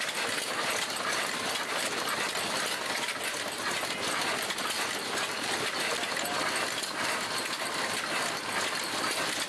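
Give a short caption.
Vintage stationary engine running, with a steady, dense mechanical clatter of clicks and knocks.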